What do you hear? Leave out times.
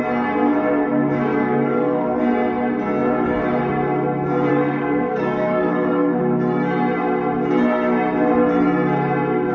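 Full peal of church bells: all the bells ringing together in a continuous, overlapping jangle of strikes.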